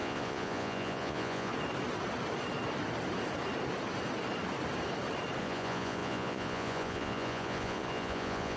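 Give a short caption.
Steady rushing background noise, even throughout.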